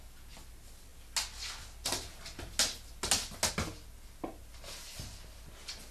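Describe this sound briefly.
American Staffordshire Terrier puppy crunching something hard in its jaws: irregular sharp crunches in clusters with pauses between.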